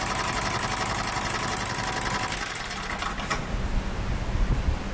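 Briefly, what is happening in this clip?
Junior Engineer SE-100 model beam steam engine running on compressed air at about 15 to 18 PSI, making a rapid, fine mechanical clatter.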